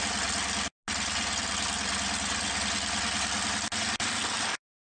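Rotec radial engine of a Nieuport 28 replica biplane running steadily on the ground with its propeller turning: a loud, even drone under a strong rushing hiss. The sound drops out for an instant about a second in and cuts off abruptly near the end.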